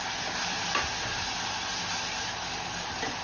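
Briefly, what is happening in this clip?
Soy sauce mixture sizzling as it hits the hot frying oil and fried aromatics in a pot and is stirred, a steady hiss.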